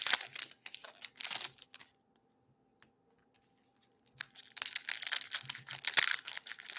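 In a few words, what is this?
card pack wrapper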